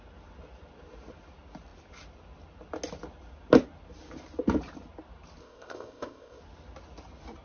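Cardboard kit boxes and fabric being handled: faint rustling with a few scattered knocks and clicks, the loudest a sharp knock about halfway through.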